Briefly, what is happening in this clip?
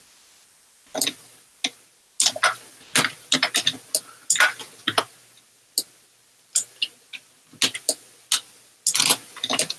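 Computer keyboard keystrokes and mouse clicks in irregular clusters of light taps.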